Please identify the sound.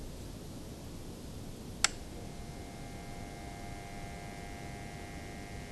Sound effects > Objects / House appliances
kettle-water-boiling
The sound of water heating and bubbling inside an electric kettle. Recorded with Zoom H6 and SGH-6 Shotgun mic capsule.
boiling, bubbling, kettle, kitchen, water